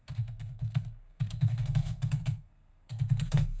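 Typing on a computer keyboard: three quick runs of keystrokes with short pauses between them, the middle run the longest.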